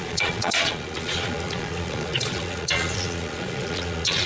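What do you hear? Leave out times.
Metal ladle scraping and stirring in an iron wok of simmering stew, stirring in potato-starch slurry to thicken the sauce. A series of irregular scraping strokes.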